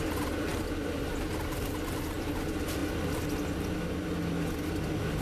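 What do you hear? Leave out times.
Inside the cabin of a moving Scania N250UD double-decker bus: the air-conditioning unit gives a loud, steady drone that largely covers the engine, which runs faintly beneath it.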